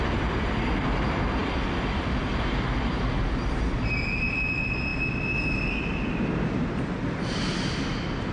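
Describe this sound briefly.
Moscow Metro Moskva-2020 train arriving at a station and braking to a stop, with steady running noise and a high wheel squeal.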